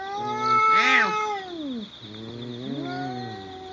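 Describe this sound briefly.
Two cats yowling at each other in a fight standoff: a long, low drawn-out moaning yowl, broken by repeated louder wails that rise and fall in pitch.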